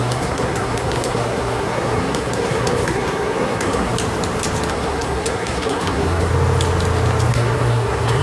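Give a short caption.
Typing on a MacBook laptop keyboard: quick, irregular soft key clicks.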